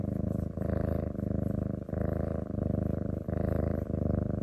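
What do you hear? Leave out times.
Domestic cat purring steadily.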